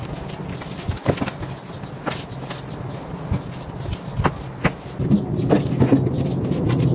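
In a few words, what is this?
handling objects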